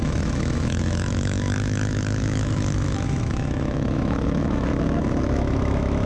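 Quad bike (ATV) engine running at a steady speed while riding over sand, with rushing noise over it that fits wind on the microphone.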